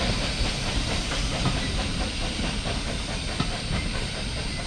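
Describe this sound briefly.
Steam train running past and moving away: steam hiss and rolling noise with a few wheel clicks over rail joints, slowly fading.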